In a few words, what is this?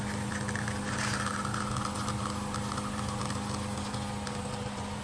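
espresso machine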